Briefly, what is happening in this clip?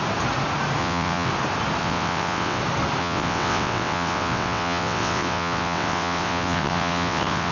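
Steady rushing of a creek flowing over rocks, with a few faint light splashes.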